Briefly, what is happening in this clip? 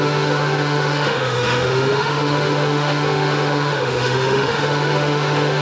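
Borewell drilling rig's engine running under load.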